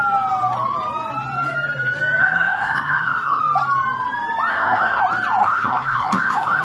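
Several police sirens sounding at once: overlapping slow wails rising and falling, with one switching to a fast yelp about four and a half seconds in. A low engine hum runs underneath.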